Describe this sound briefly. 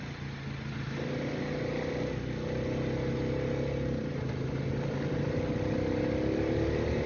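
ATV engine running while under way, its pitch wavering and rising as the rider changes speed, over steady rushing noise.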